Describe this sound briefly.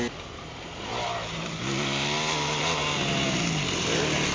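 Off-road dirt-bike engines revving hard as several riders pass one after another on a dirt track, the pitch climbing and falling again and again with throttle and gear changes.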